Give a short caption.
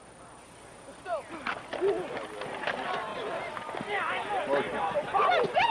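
Spectators shouting and yelling over one another as a youth football play runs.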